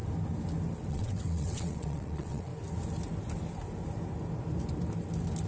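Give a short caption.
Steady low rumble of a car's engine and tyres heard from inside the cabin while driving on a paved road.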